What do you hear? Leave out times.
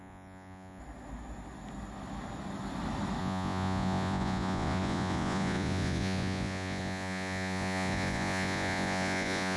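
Class 66 diesel locomotive passing at speed with a container freight train.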